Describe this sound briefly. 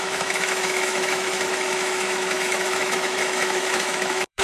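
Silver Crest SC-1589 countertop blender running at high speed with a steady motor whine and a dense grinding hiss as it pulverises glass into powder.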